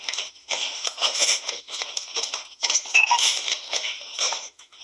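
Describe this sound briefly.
Loud, uneven rustling and crinkling noise close to the microphone.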